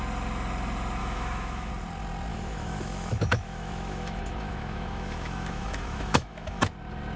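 Pneumatic coil nailer firing twice, two sharp shots about half a second apart near the end, nailing a tongue-and-groove roof board that is being levered tight with a chisel. A few knocks come about midway, over a steady machine hum.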